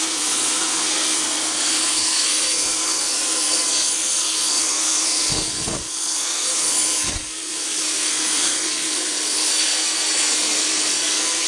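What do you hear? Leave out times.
Electric 'Volkodav' cold fog generator running steadily, its blower motor hissing and humming as it sprays insecticide mist, with a few dull low thumps scattered through.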